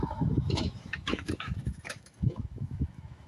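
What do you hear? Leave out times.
Skateboard wheels rolling on concrete with sharp clacks of boards striking the ground.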